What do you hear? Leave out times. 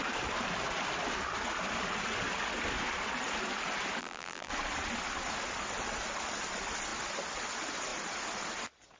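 Shallow moorland stream running over rocks.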